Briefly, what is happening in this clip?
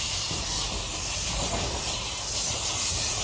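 Narrow-gauge 0-4-0 well-tank steam locomotive, Talyllyn Railway No. 2 'Dolgoch', moving slowly with its cylinder drain cocks open, giving a steady loud hiss of escaping steam.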